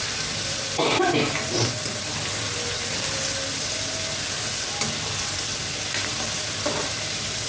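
Garlic cloves sizzling in hot oil in a metal kadai as a metal ladle stirs them. The ladle clatters against the pan loudest about half a second in, with a few lighter clicks later.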